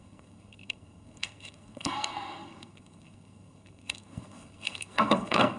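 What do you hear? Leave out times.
Self-adjusting wire stripper working on the ends of a mains cable: a few light clicks and a short rustle of the cable.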